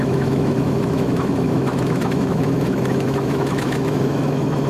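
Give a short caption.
Truck engine running at a steady drone, heard from inside the cab while driving.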